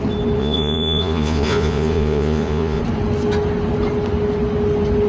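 Steady electrical hum in the ambience of a large railway station hall, with a short high beep about half a second in from a contactless ticket gate's card reader.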